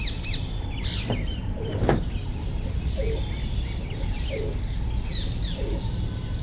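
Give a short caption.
Small birds chirping and calling intermittently over a steady low outdoor rumble.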